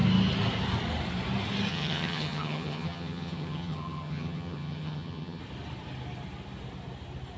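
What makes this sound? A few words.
vehicle engine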